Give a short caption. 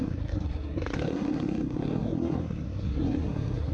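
Off-road motorcycle engine running under the rider, revving up and falling back again and again on a rough downhill dirt trail, with scattered knocks and clatter from the bike over stones and ruts.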